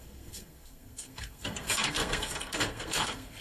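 A metal-framed glass window rattling, a quick run of sharp clicks and clatters through the second half.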